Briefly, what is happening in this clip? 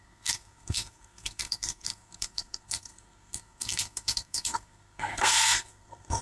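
Hand assembly of a small FPV drone: a scattered series of small clicks and taps from carbon-frame parts, screws and a hex screwdriver.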